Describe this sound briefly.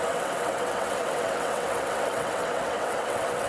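British Rail Class 47 diesel locomotive at a station, its engine running at a steady level with no change in pitch or loudness.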